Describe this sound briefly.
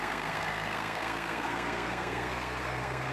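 Tractor diesel engines hauling loaded sugarcane trolleys. First a steady, low engine drone as a tractor approaches.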